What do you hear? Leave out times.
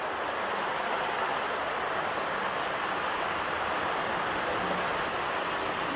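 Waterfall rushing steadily as water pours down the rock face.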